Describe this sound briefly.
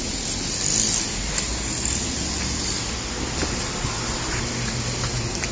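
Town street traffic: car engines running at low speed as vehicles pull past and turn nearby, a steady low rumble.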